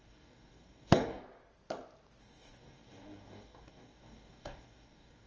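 A hand slaps hard against a wooden surface twice, about half a second in and again under a second later, followed by a lighter knock near the end.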